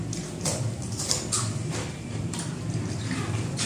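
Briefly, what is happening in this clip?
Kurkure corn snacks being eaten fast from steel plates: irregular crisp crunches, with clinks and scrapes of a spoon and fingers on the metal plates.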